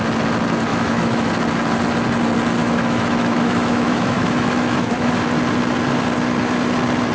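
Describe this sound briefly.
Kawasaki Ninja 650R's parallel-twin engine running while riding, with wind noise over the microphone.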